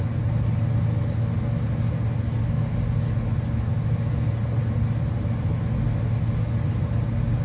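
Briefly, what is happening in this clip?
A steady low machine hum, with faint, irregular scratching of a kitchen knife scraping the skin off a piece of fresh ginger.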